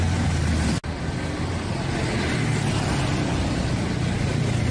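Roadside traffic: a large coach bus engine running low, with cars passing close by. The sound cuts out for an instant about a second in, then a steady rumble of bus engines and traffic carries on.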